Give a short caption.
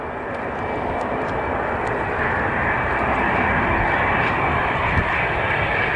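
Boeing 737-300's CFM56-3 turbofan engines on approach and landing.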